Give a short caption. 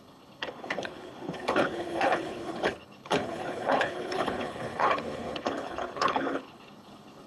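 Sony CDP-C325 disc carousel turning on its belt drive after a disc skip: a mechanical whirr with clicks and taps.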